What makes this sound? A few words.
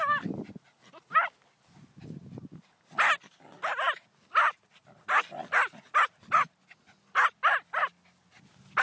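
dog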